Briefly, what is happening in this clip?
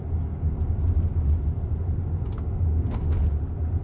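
Steady low road and tyre rumble inside the cabin of a moving Jaguar I-Pace electric car.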